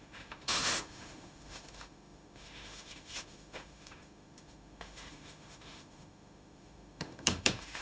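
Close-up paper handling: soft rustling of a strip of old book paper, with one short, loud rasp of paper about half a second in as the strip is parted. Near the end come two sharp clicks as a clear acrylic ruler is picked up on the table.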